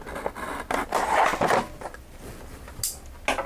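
A Gerber utility knife slicing through the tape sealing a boxed software package, a few scraping, rustling strokes about half a second in. Near the end a short hiss and several sharp clicks as the box's clear plastic lid comes open.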